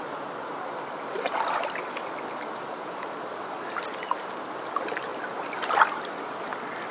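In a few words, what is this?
sea birds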